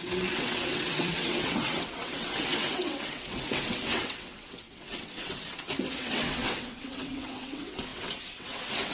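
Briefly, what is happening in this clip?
Rustling, scraping and knocking of woven sacks being shifted and handled, irregular throughout.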